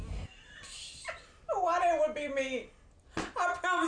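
A person whimpering in fright: a drawn-out voiced moan sliding down in pitch, then a sharp click and another held, whining vocal sound near the end.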